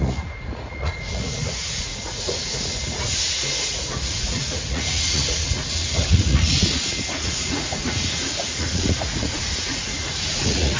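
Queensland Railways C17-class 4-8-0 steam locomotive 974 hauling its train, steam hissing in pulses that swell and fade about once a second over the low rumble of the moving coaches.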